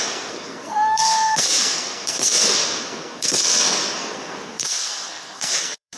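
Fireworks going off in a show: a sharp bang at the start, then a whistle that rises and holds for about half a second before ending in a bang. About five more bangs follow over the next few seconds, each trailed by a hiss.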